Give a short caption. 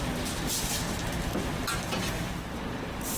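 Metal cooking utensils clinking and scraping against a flat-top griddle: a series of short sharp clinks.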